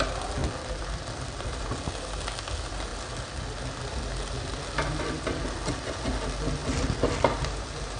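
Diced onions and spices sizzling steadily in butter in a nonstick frying pan, while a plastic spatula stirs them, with a few short clicks of the spatula against the pan.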